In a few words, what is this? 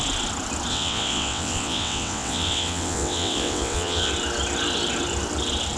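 insects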